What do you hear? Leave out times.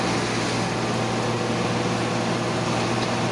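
An intercity bus's diesel engine drones steadily at cruising speed, mixed with road noise, heard inside the bus cabin. The engine pitch holds steady without revving.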